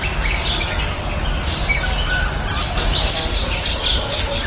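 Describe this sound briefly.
Several wild birds singing and calling.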